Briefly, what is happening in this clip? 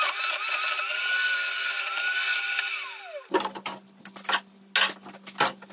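Electric centrifugal juicer running as celery is pushed through it, its motor pitch wavering under the load.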